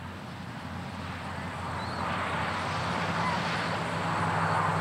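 Steady low hum with a rush of background noise, like distant road traffic, that swells about two seconds in, and a couple of faint high chirps.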